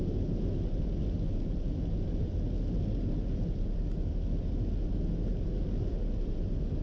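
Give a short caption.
Steady low rumble of a car driving on a wet expressway: tyre and road noise heard from inside the cabin.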